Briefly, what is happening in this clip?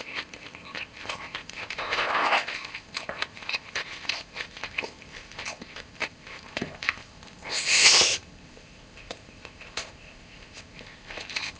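Close-miked chewing of a mouthful of gukbap, the soft clicks and squelches of the mouth going on steadily.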